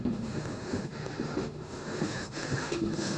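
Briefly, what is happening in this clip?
Footsteps on a steel staircase with diamond-plate treads, a few faint clicks at uneven spacing, along with a person's breathing.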